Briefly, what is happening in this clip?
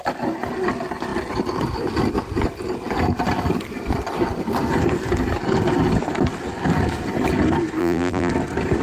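A pair of oxen pulling a wooden plough through dry, stony soil: hooves and the plough scraping and knocking over the ground in many small scuffs and clicks.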